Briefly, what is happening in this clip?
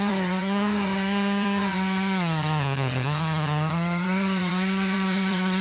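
Echo CS-2511TES top-handle chainsaw cutting a pine trunk at full throttle.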